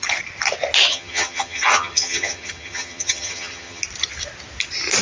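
Slime being kneaded by hand as modelling clay is worked in to make butter slime: irregular soft, sticky squishes and crackles, with a few louder pops.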